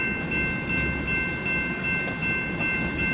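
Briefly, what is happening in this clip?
A long string of loaded crude-oil tank cars rolling steadily past, with a low rumble and wheel clatter. Over it the grade-crossing warning bell rings continuously as a set of steady high tones.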